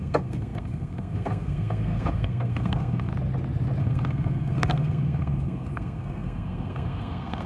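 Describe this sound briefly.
City bus engine running under way, heard from inside the passenger cabin, with a steady low hum and scattered sharp interior rattles and clicks.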